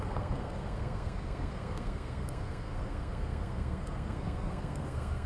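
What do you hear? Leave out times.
Steady low outdoor background rumble.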